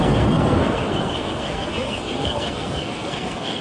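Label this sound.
surf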